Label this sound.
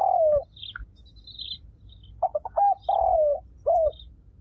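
pigeon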